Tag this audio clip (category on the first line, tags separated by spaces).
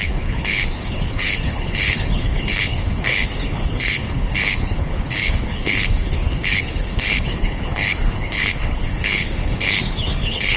Soundscapes > Nature
ambience ambient birds corncrake field-recording nature soundscape